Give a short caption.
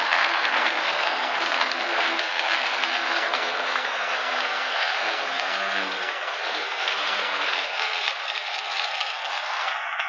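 Ryobi 40V brushless cordless lawn mower with a 20-inch blade running while it mows, a steady motor hum under a loud, even rushing crackle of grass and leaves being cut and blown into the collection bag.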